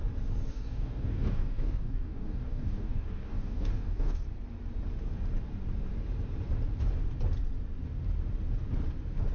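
Steady road noise heard from inside a delivery van's cab while driving: a low rumble of engine and tires, the new winter tires humming on the road, with the odd faint knock.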